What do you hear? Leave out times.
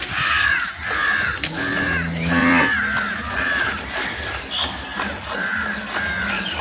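Hand-milking a water buffalo.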